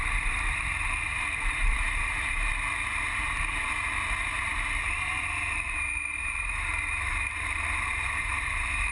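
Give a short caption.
Triumph Tiger Explorer's three-cylinder engine running steadily as the bike rides a rough gravel track, mixed with tyre and wind noise, picked up by a camera mounted low by the front wheel.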